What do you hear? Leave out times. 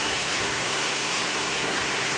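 Boeing 737-700 CFM56 jet engines running steadily: a constant loud rush and whine that holds the same pitch throughout.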